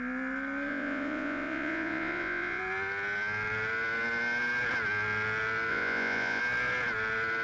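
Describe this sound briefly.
Onboard sound of a Honda sport bike's engine at full track pace, revs climbing steadily as it drives out of a corner.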